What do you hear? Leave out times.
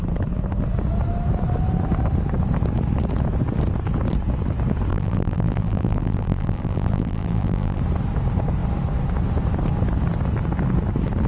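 Heavy wind rushing over the microphone as a homemade electric bike rides at speed, with the whine of its QS 5000 W hub motor riding on top.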